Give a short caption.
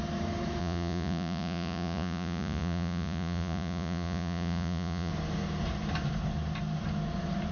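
Caterpillar 305.5E mini excavator's diesel engine and hydraulics running under load as it digs a trench in rocky ground and dumps spoil, heard from the operator's seat: a steady engine drone with a whine over it that shifts pitch now and then.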